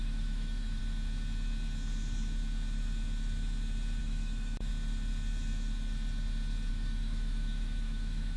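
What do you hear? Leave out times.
Steady low electrical hum, with fainter thin steady tones higher up; no distinct eating or gnawing sounds stand out.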